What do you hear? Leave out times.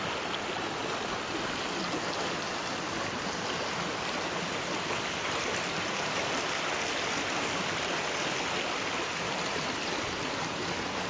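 Rain-swollen, muddy stream in flood, its water rushing steadily over and along eroded banks.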